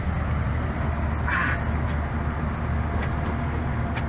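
Steady low hum of a police patrol car idling, heard from its rear seat, with a brief rustle about one and a half seconds in.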